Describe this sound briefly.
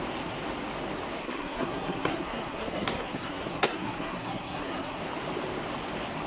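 Stream water flowing steadily, an even rushing wash.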